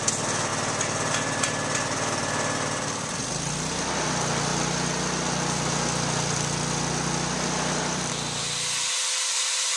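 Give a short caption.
Power tools running during steel frame fabrication.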